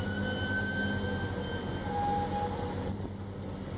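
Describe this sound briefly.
Long-reach demolition excavator working on a steel-framed building: its diesel engine drones steadily under load, with a few sharp bangs as the structure is broken apart.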